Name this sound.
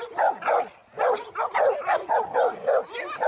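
dog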